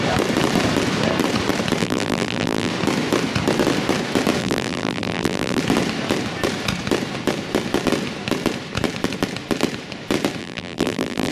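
Aerial fireworks display: a dense, continuous barrage of bangs and crackles from shells bursting overhead, several sharp reports a second. The rumble underneath eases near the end while the separate bangs go on.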